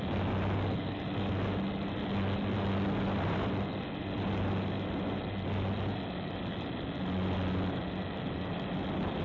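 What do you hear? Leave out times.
Electric motor and propeller of a foam model aerobatic plane humming, its pitch rising and falling with the throttle, heard through the small onboard camera's microphone.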